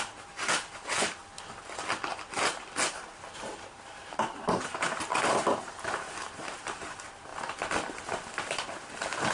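Padded paper mailer being slit and torn open with a folding knife, in a series of short rips, then the plastic and bubble wrap inside crinkling as it is pulled out. Two sharp clicks come about halfway.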